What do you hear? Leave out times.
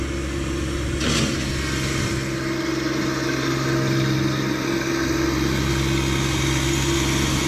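John Deere 1025R subcompact tractor's three-cylinder diesel engine running steadily, with two short metallic knocks.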